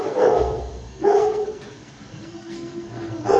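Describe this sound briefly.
Shelter dogs barking repeatedly in quick runs of barks with short pauses, with a few drawn-out sliding notes among them.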